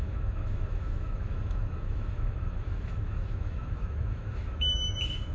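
A steady low rumble of ship machinery. About four and a half seconds in, the water ingress alarm panel's buzzer starts sounding a steady high tone with a brief break. This is the alarm triggered by water poured on a cargo hold's water ingress sensor during testing.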